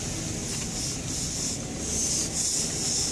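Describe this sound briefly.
Jeep driving over a rough dirt trail: a steady low rumble of engine and tyres.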